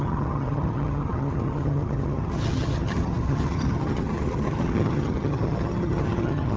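A vehicle engine running steadily: a constant low rumble, with a few short sharp clicks about two seconds in and again near the end.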